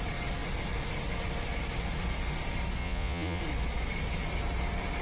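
Steady drone of a ship's engine-room machinery: a deep, constant hum with a faint steady whine on top.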